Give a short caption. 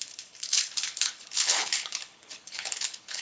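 Baseball card pack wrappers torn open and crinkled by hand, with the cards slid out.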